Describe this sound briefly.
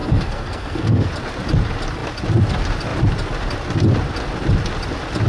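Heavy rain on a car with the windshield wipers running.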